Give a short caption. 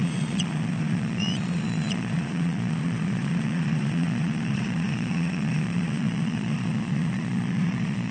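A steady low hum of background noise with no change in level.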